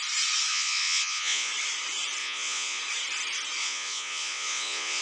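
Dense, hissing din of a large flock of rose-ringed parakeets on the ground, hundreds of small calls blending into one continuous noise. A lower rumble joins about a second in.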